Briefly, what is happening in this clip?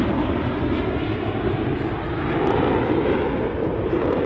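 Jet noise from United States Air Force Thunderbirds F-16 Fighting Falcon fighter jets passing during a low-level flight manoeuvre.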